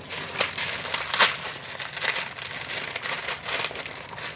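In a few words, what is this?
plastic wrapper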